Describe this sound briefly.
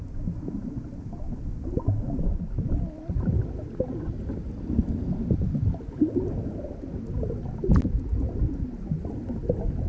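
Muffled underwater sound from a submerged camera: a low, uneven rumble and gurgling of water moving around it, with a few faint clicks.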